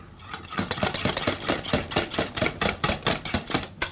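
Hand wire whisk beating thickening pastry cream in a stainless steel saucepan, the wires clicking rapidly and rhythmically against the metal pot; the clicking stops near the end.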